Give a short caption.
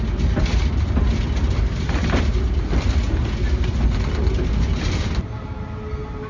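Passenger train rolling over jointed track, heard on board: a steady heavy rumble with irregular clicks and clunks of the steel wheels.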